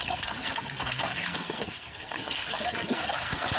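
Water splashing and sloshing in shallow pond water as fish are handled in a drag net pulled in to the bank, in quick irregular splashes.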